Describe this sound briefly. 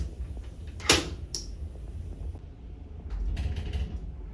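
Metal lever handle and latch of a shower-room door clicking and clacking as the door is worked open.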